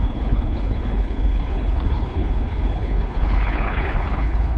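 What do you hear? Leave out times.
Distant EMD GP15-1 diesel-electric switcher locomotives running as they pull away slowly: a steady low rumble.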